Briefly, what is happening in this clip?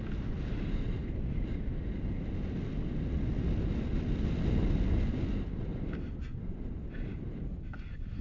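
Loud wind noise as the air rushes over an action camera's microphone while a tandem paraglider launches and flies.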